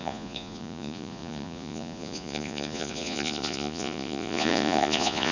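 Hot water poured from a small metal pot into a stainless steel pour-over coffee filter on a mug: a splashing trickle that grows louder as the pour goes on.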